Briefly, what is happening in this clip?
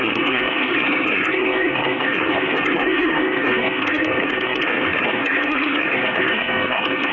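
Steady engine and road noise of a moving vehicle, with a constant drone running under it.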